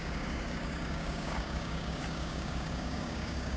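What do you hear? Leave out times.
Steady outdoor background rumble with no distinct events.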